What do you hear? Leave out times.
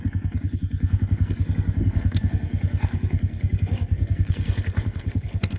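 A steady low rumble with a fast, even pulse, like an engine running.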